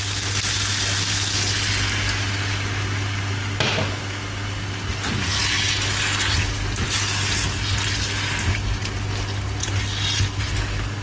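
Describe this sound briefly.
Prawn masala sizzling hard in a hot frying pan as water is poured into it, over a steady low hum.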